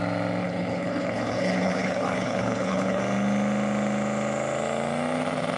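Chevrolet Silverado pickup's engine held at high revs during a burnout, the pitch creeping slightly higher over the first few seconds and otherwise staying steady.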